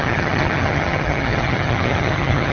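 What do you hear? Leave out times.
Meltwater stream in spring thaw, running with a steady rush of water and a low rumble underneath.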